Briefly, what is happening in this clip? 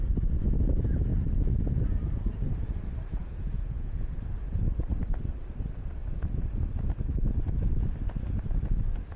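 Wind buffeting the microphone: a loud, gusting low rumble that swells and eases unevenly.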